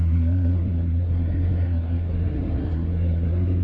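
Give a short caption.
Dirt bike engine running under load on a trail.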